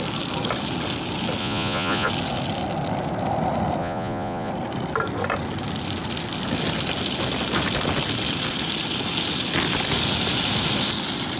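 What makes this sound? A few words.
stream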